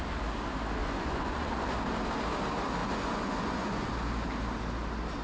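Steady low rumble of passing road traffic with an even hiss over it, no single sound standing out.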